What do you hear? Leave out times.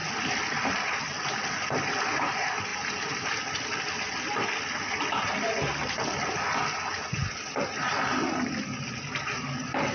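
Slotted spatula stirring a thick jackfruit curry in a pan.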